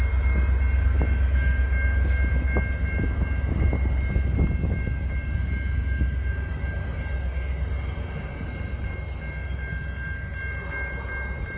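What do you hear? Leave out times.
VIA Rail F40PH-2 diesel locomotive passing close by, its engine a loud deep rumble.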